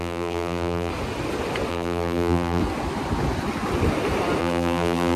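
Fast, shallow mountain river rushing over boulders and small rapids: a steady, even rush of water.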